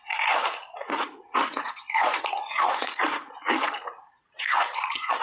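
Close-up crunching and chewing of frozen foam ice dusted with matcha powder: a run of wet crunches, about two to three a second, with a short pause about four seconds in.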